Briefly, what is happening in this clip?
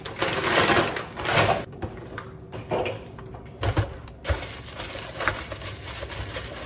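Plastic food bags and pouches rustling and crinkling as they are opened and handled, with scattered clicks and sharp knocks of things set on and dropped onto the counter and into a plastic blender cup. A steady low hum runs underneath.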